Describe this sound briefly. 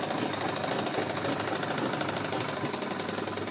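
Sewing machine running steadily at speed, stitching a wavy decorative line through the salwar hem fabric.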